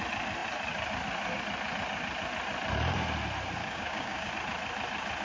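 Mahindra Bolero's diesel engine running under load as the SUV crawls over rocks, with one brief louder surge of engine sound about halfway through.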